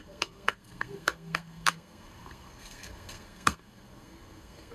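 A quick run of sharp plastic clicks and taps, about three or four a second, then after a pause one loud click: a wax crayon and a plastic toy knife knocking against a plastic toy cutting board.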